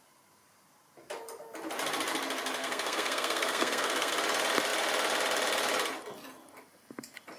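Bernina sewing machine stitching a seam through patchwork fabric squares. It starts about one and a half seconds in after a few handling clicks, runs at a steady fast speed for about four seconds, then slows to a stop.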